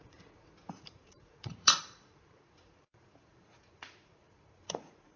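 Steel spoon stirring thick chocolate cake batter in a metal bowl, clinking against the bowl about five times, loudest about two seconds in, with faint scraping between.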